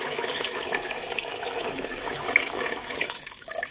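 Water pouring in a steady stream into a large metal pot of broken carob pods, splashing onto the pods, about a liter and a half in all. The stream thins out near the end into a few drips.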